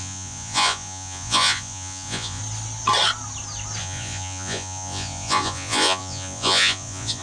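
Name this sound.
spatula and wok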